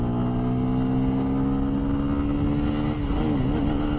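Single-cylinder sport motorcycle engine under hard acceleration from a launch, its note climbing steadily through the revs for about three seconds before wavering near the end.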